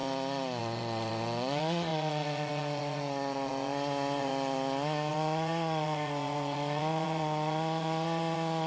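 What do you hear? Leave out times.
Two-stroke chainsaw, a clone of the Husqvarna 395, running at high revs under load as it saws through a thick log. Its pitch wavers and sags as the chain bites.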